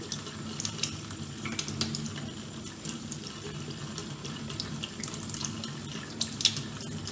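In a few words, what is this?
water tap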